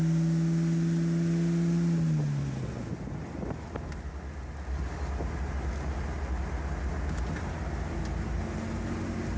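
Rear-mounted big-block V8 of a custom 1982 Pontiac Firebird, heard from inside the cabin as the car sets off. The engine note climbs, holds for about two seconds, then drops away about two and a half seconds in and settles into a low rumble with road noise while the car drives on.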